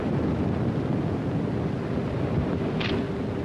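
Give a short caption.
Steady rushing of a waterfall, swelling a little over time.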